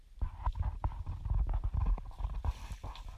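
Branches and dry palm fronds cracking and rustling as they are pushed aside from the bow of a boat forced through overhanging trees. A dense run of irregular snaps with low thumps starts about half a second in and eases off near the end.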